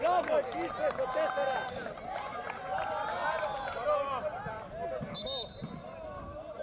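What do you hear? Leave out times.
Several voices of players and onlookers calling out over one another during a football match.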